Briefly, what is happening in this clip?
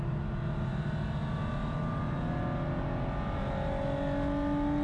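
Porsche 993 Cup's air-cooled flat-six at racing speed, revving up and dropping back again and again as it works through the gears.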